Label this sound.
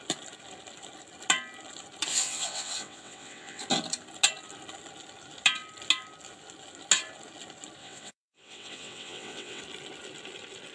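cooking pan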